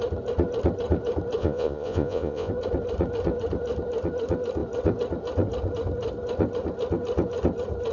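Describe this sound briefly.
Domestic sewing machine doing free-motion quilting.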